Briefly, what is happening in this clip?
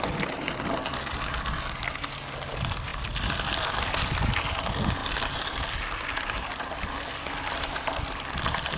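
Mountain bike ridden along a dirt trail: a steady rush of tyre noise over dirt and loose stones, with scattered clicks and rattles from the bike and wind buffeting the microphone.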